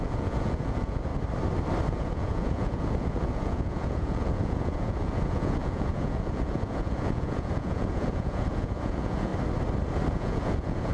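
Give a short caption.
Bass boat running at speed: the outboard motor's steady drone with a faint high whine, mixed with wind rushing over the microphone.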